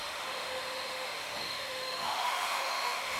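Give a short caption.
Handheld vacuum cleaner running steadily with a high motor whine, sucking up pet fur from a wooden floor, with bursts of rattling as debris goes through.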